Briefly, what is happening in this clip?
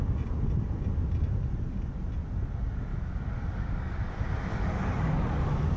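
Wind rumbling on the microphone.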